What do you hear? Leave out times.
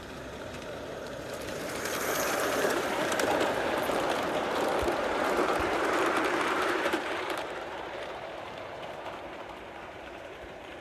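An O gauge model train rolling past on garden track with a mechanical running rattle.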